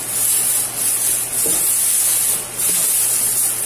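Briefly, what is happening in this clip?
Plastic tinsel garland rustling as it is handled and wound around a wire ring: a continuous crisp, hissy rustle that swells and fades unevenly.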